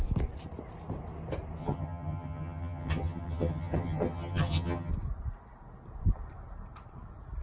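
A string of sharp knocks and quick footsteps at a front door, densest in the first half, with a few single knocks near the end, over a low rumble.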